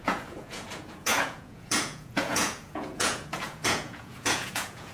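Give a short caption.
Steel shovels scraping and chopping through a damp sand-and-cement mortar mix on a concrete floor.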